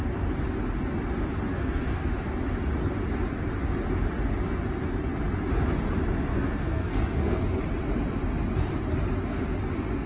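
Inside an R142A subway car running underground: a steady low rumble of the wheels on the rails and of the car in motion.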